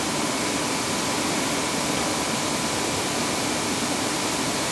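Steady hiss of industrial machinery and air handling around a large inkjet printing system, with a faint steady high whine.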